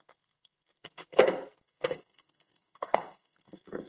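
OPOS CookBot pressure cooker lid being twisted open and lifted off: a handful of short clunks and scrapes of the lid against the pot, the loudest about one and a half seconds in.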